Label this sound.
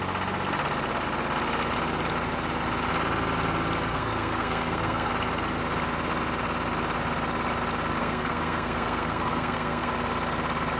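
tractor engine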